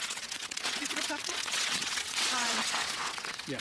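Plastic film wrappers of instant-noodle multipacks crinkling and rustling as they are grabbed and handled, with a few brief words.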